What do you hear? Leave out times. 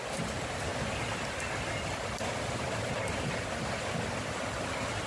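Hand tool tapping at the carbon-brush holder of a motorcycle starter motor: one sharp tap.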